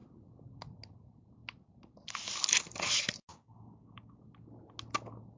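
Close rustling and crunching handling noise with scattered sharp clicks, loudest in a crinkly rustle about two and a half seconds in that cuts off abruptly.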